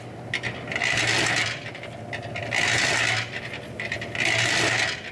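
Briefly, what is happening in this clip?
Small electric drum concrete mixer turning.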